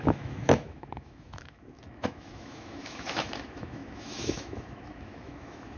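A few sharp knocks and bumps as a phone is handled and set down on a table, then two short rustles of paper as a textbook is opened and its pages turned.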